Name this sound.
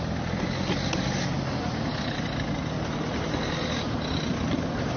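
car engine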